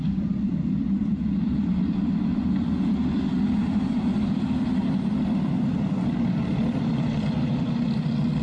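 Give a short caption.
A pack of racing karts with small single-cylinder engines running steadily as they race by.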